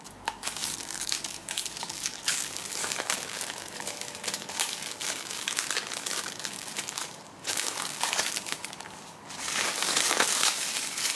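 Thin plastic shrink wrap crinkling and crackling as it is peeled off a paperback comic book by hand. It is loudest near the end.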